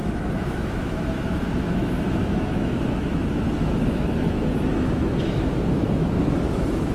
Japan, Tokyo, Suginami City, Kōenjiminami, 三井住友銀行高円寺ビル - Koenji at night
This recording was taken while strolling around Koenji in the evening.
22 April 2012, 14:28